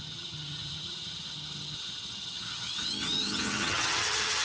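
Intertool DT-0109 600 W corded impact drill running with no load. Its variable-speed trigger is squeezed bit by bit, so the motor hums slowly at first, then speeds up with a rising whine from about halfway, and slows again near the end.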